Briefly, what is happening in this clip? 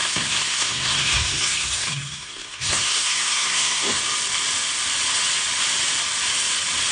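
Burger and bacon frying in pans: a steady, loud sizzle.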